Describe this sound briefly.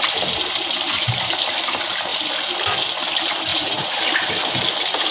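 Chicken pieces deep-frying in a large wok of oil: a steady, dense sizzling hiss with scattered small crackles.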